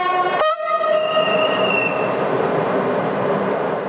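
SNCF BB 22200 electric locomotive standing at the platform, its horn giving a short blast right at the start and then a second, higher note that fades away over about a second and a half, over the locomotive's steady running noise.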